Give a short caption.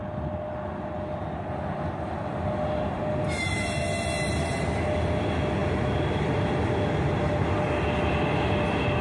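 3ES5K Ermak three-section electric locomotive with a heavy freight train passing slowly at close range, its rumble building as it approaches, with a faint steady whine.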